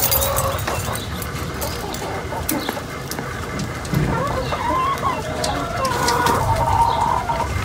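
Chickens clucking, with a few drawn-out, wavering calls in the second half.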